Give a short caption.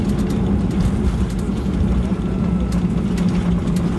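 Steady cabin noise of a jet airliner rolling out after touchdown on a wet runway, ground spoilers up: a loud, even rumble with a low hum running through it.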